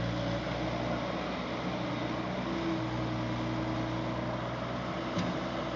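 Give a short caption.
Bobcat S185 skid-steer loader's diesel engine running continuously, its pitch shifting up and down again and again as it works.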